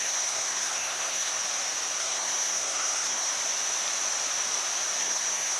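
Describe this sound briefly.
Meat and pork fat sizzling on a fire-heated stone.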